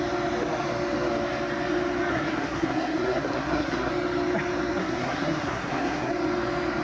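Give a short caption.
Steady machinery hum holding two low tones under a wash of noise, with faint voices in the background.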